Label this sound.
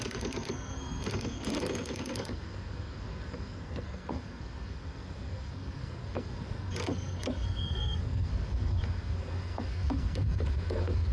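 cordless drill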